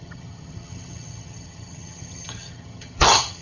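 One sharp hand clap about two and a half seconds in, loud and short, over a steady low hum of room noise picked up by a laptop's built-in microphone.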